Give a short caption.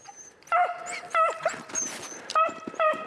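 A pack of beagles baying on a hare's track.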